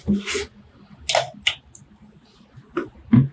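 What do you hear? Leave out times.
Handling noise from a gaming headset and its cable being unwound on a wooden tabletop.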